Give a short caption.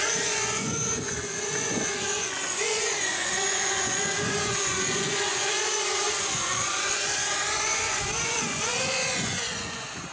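Tarot TL250H FPV racing quadcopter with DYS 2206 2000KV brushless motors flying on a 3S battery: a buzzing propeller whine whose pitch rises and falls with the throttle.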